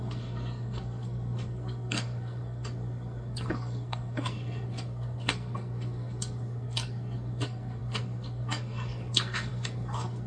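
Close-miked eating sounds: small wet clicks and smacks of chewing at irregular intervals, with a few louder clicks near the end. A steady low hum runs underneath.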